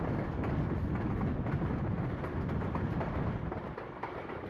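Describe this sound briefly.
Passenger train running at speed, heard from an open carriage door: a steady rumble of the coach's wheels on the rails.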